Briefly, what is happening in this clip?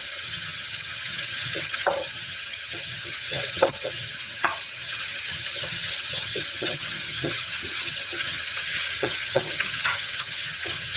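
Chopped red onion and garlic sizzling steadily in hot oil in a frying pan, stirred with a wooden spatula that scrapes and knocks against the pan again and again.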